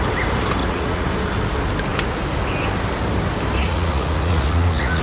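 Insects buzzing steadily on one high tone, with a low rumble underneath that grows stronger about four seconds in.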